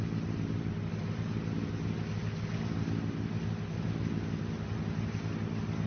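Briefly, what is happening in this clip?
Passenger ferry's engine running steadily, a deep even drone heard on board as the boat moves through the harbour.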